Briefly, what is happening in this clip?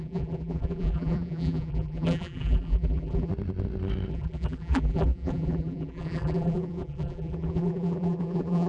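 Sport bike engine running loud through an Austin Racing aftermarket exhaust under way, with wind rushing over the microphone.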